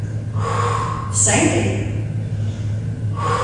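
A woman breathing audibly with effort during a lying core and leg exercise: several short, partly voiced breaths over a steady low hum.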